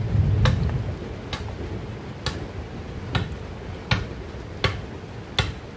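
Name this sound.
machete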